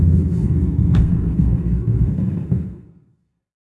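Low outdoor rumble, like wind on a field microphone, with one faint click about a second in; it fades out about three seconds in.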